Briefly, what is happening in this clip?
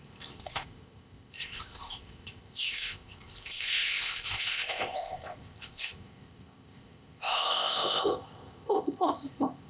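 Dried peel-off face mask being slowly pulled off the skin right next to the microphone: irregular crackling, crinkling bursts.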